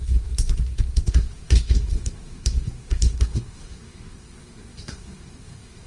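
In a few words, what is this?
keyboard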